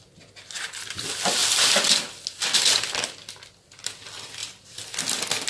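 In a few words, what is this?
paper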